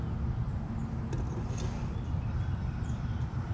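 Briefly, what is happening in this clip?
Steady low rumble with a few faint light clicks.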